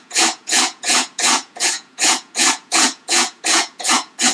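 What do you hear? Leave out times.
Hand file rasping back and forth along the rough edge of a small wooden frame, shaving it down.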